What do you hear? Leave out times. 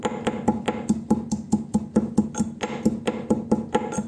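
Pestle pounding coriander leaves in a mortar.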